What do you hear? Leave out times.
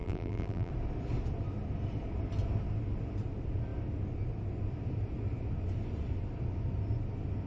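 MTR Island Line M-Train heard from inside a motor car while running: a steady rumble of wheels on the track and traction equipment, with faint steady motor tones and a few light ticks from the track. The uploader notes an unusually doubled traction-motor sound in this car that persists even while the train slows.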